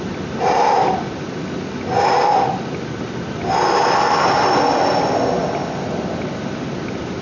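A man breathing audibly during a paced deep-breathing exercise: two short breaths about a second and a half apart, then a longer, slower one lasting about two and a half seconds.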